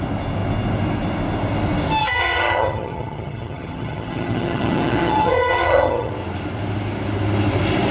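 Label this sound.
locomotive horn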